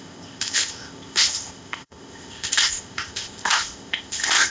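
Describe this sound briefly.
Carving knife slicing shavings off the back of a cherry-wood ladle bowl, cut after cut, hitting the high spots to even it out.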